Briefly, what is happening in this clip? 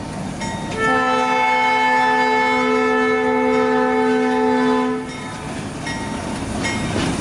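Diesel switcher locomotive horn sounding for a grade crossing.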